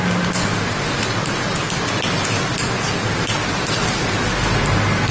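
Circular knitting needle tips clicking together as stitches are worked: a scattering of light, sharp clicks at irregular intervals over a faint low hum.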